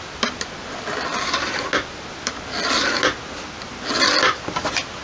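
Flat screwdriver tip drawn along a steel rule to score a groove into a thin wooden sheet: three scratchy strokes, each ending in a sharp click, with a few more clicks near the end.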